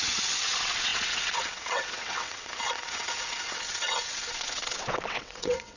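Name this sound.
frying food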